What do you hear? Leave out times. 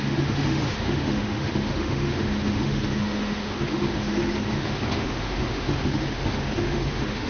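Tap water running into a plastic basin while hands swish and rub chopped bottle gourd pieces to rinse them, over a steady low hum.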